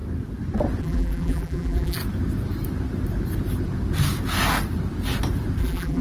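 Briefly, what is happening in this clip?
Small plastic playground toys being handled and set down on carpet: scattered light clicks and taps.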